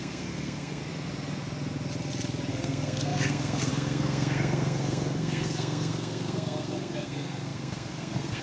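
Engine of a passing motor vehicle: a low, steady hum that grows louder toward the middle and then fades away.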